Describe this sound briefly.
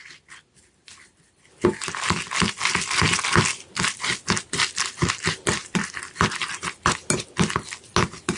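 Chopsticks stirring shredded carrot, egg and starch in a glass mixing bowl: a rapid run of light clicks and taps against the glass. Later, carrot nests frying in oil in a nonstick pan give a steady sizzle, with chopsticks tapping the pan.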